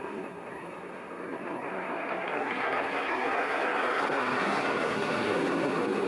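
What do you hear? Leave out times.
Sea waves breaking and washing up a pebble beach.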